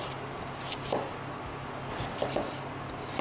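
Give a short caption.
Chef's knife slicing an onion on a wooden cutting board.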